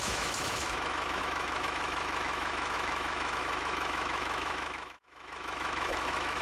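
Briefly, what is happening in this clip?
Tractor engine running steadily.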